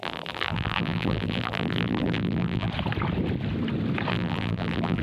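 Wind buffeting the microphone over choppy seawater lapping around pier pilings; the low rumble grows louder about a second in.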